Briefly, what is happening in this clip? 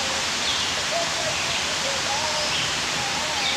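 Birds chirping and whistling in short calls over a steady hiss of outdoor background noise.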